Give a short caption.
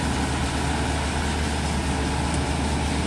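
Diesel engine of a Maxxi NDR 102L crawler rice combine harvester running steadily as the machine is manoeuvred.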